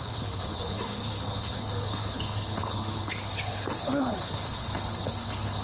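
Steady high chorus of crickets and other insects, with a few sharp knocks of a tennis ball off racket and court. The loudest knock comes about three and a half seconds in and is followed by short squeaks.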